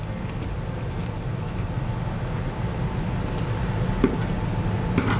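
A steady low rumble with a few faint clicks of a metal fork against a ceramic plate, and a short scrape near the end.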